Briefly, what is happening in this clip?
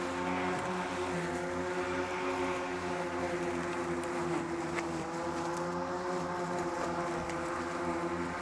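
Kobalt 40-volt cordless electric lawn mower running steadily while cutting grass, its motor and blade giving an even whine over the rush of the cutting, with a few light ticks.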